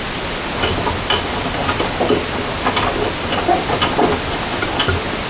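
Hotpoint NSWM 843C washing machine drum turning slowly, its laundry tumbling with faint, irregular clicks and taps.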